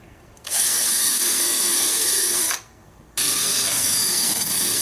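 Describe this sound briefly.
Cordless drill boring pilot holes through the 12 mm wooden board of the upper frame. There are a couple of short blips.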